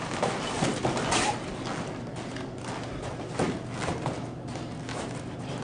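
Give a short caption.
Light-contact kung fu sparring: irregular thuds, slaps and scuffs of feet stepping and shuffling on the studio mats and of hands striking and blocking.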